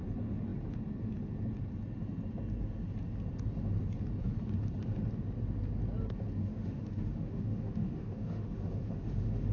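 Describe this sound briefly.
Engine and road noise heard from inside a moving vehicle, a steady low rumble.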